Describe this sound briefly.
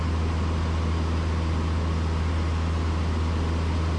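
Cessna 152's four-cylinder Lycoming piston engine and propeller running at a steady power setting, a constant loud drone with a deep hum and no change in pitch, as in level flight.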